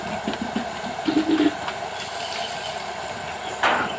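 A dove cooing briefly over steady outdoor background noise, with a single sharp knock near the end.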